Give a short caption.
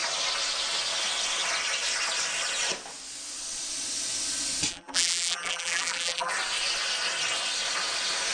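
Razorweld 45-amp plasma cutter's arc cutting metal plate on a CNC table.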